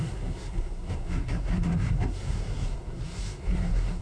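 Pen scratching on paper in a run of short strokes as a straight line and a zigzag resistor symbol are drawn.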